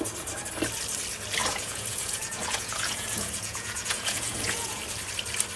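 Tap water running into a bowl in a stainless-steel kitchen sink while a hand swishes and squeezes shredded abacha (dried cassava) to rinse it, with irregular small splashes and knocks.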